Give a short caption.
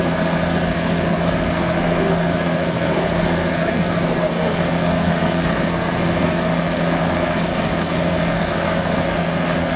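High-reach demolition excavator's diesel engine running steadily with a hydraulic whine, with occasional crunching of masonry as the building is pulled down.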